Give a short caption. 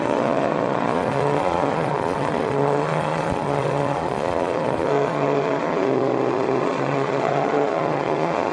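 Onboard sound of a model speedboat's Speed 700 brushed electric motor running hard with a steady whine that wavers a little in pitch, with water rushing against the hull.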